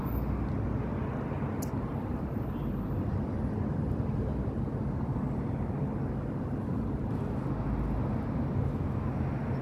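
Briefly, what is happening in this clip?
City road traffic: a steady noise of car engines and tyres, with a few swells as cars drive past close by.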